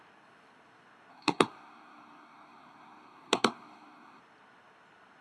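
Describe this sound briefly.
Computer mouse clicks.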